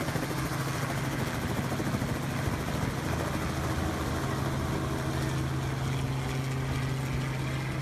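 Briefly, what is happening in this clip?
Light two-bladed helicopter flying low overhead, its rotor chop and engine making a steady drone.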